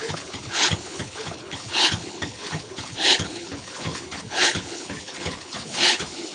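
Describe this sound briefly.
Old Ruston horizontal single-cylinder diesel engine running on black oil, its big flywheel turning.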